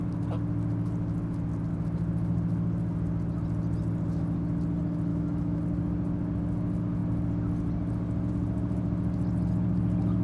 Geese at Gas Works, Wallingford, Seattle, WA, USA - Geese eating grass
About fourty or so Canada Geese pulling up young shoots of grass as they slowly make their way toward me. Boats motoring past, air traffic, a cyclist, crows and various unidentified birds.
Sony PCM D50